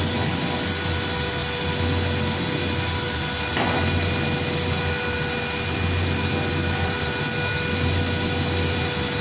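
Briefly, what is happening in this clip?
Vacuum emulsifying mixer's lid-lift drive running with a steady mechanical whine and hiss as the lid and its scraper agitator rise out of the tank.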